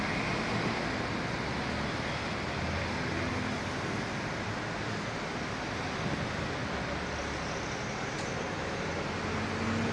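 Steady street noise: a constant rumble of engines and traffic hum, with no distinct events.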